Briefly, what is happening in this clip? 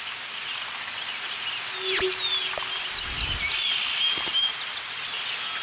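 Nature ambience of birds chirping and insects trilling.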